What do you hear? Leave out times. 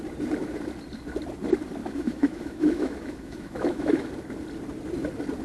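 Kayak paddle strokes on calm water: the blades dipping and splashing, with drips running off them.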